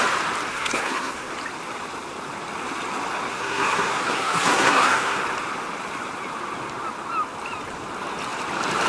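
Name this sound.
sea waves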